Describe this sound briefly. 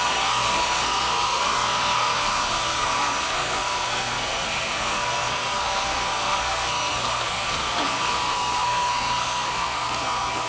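Small electric heat gun blowing steadily, with a thin steady whine from its fan, drying a freshly sprayed coat of superhydrophobic coating on concrete form panels.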